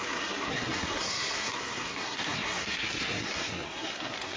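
Wind buffeting the microphone on a moving bicycle: a steady rushing noise with a few low gusts.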